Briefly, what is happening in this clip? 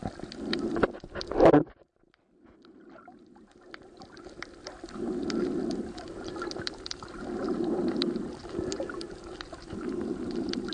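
Muffled underwater recording of a snorkeller breathing through a snorkel.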